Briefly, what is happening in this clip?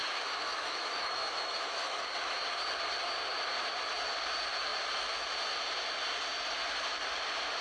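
Jet engines of a taxiing twin-engine Airbus airliner running at low taxi power.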